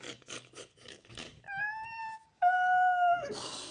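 A man laughing hard: rapid breathy wheezing pulses, about four a second, then two long high-pitched squealing cries, then a sharp hissing gasp for breath near the end.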